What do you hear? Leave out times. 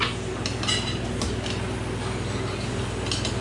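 Kitchen knife cutting cucumber on a cutting board: a few scattered sharp taps and clicks, with a steady low hum underneath.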